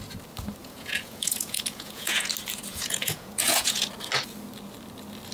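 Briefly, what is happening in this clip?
Aluminium foil crinkling and crackling in a run of sharp rustles as hands peel the skin off a baked sweet potato lying in it.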